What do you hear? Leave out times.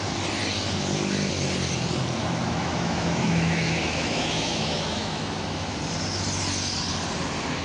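Road traffic passing close by on a highway: motorcycles, cars and trucks, a steady engine hum with tyre noise that swells and fades as each vehicle goes past.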